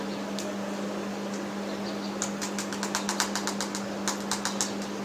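A quick run of sharp clicks, about eight to ten a second, starting about two and a half seconds in, pausing briefly and ending with four more. A steady low hum runs under them.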